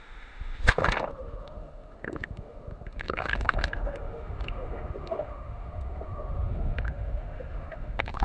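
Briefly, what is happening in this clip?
Pool water sloshing and gurgling over an action camera held at the waterline, with repeated louder splashes as the water washes over it and it dips under.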